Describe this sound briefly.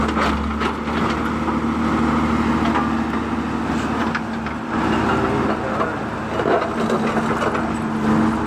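JCB 3DX backhoe loader's diesel engine running steadily under load as the backhoe arm and bucket work, its low rumble swelling now and then. Several sharp knocks are scattered through it.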